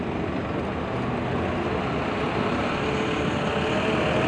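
Steady outdoor street noise with a motor-vehicle rumble that grows gradually louder, and faint voices underneath.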